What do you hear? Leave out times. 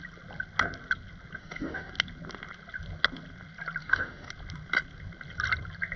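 Underwater ambience heard through a GoPro Hero 10 submerged in the sea: a low rumble of moving water with frequent, irregular sharp clicks and crackles.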